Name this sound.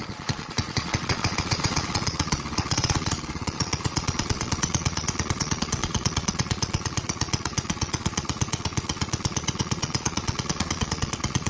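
small engine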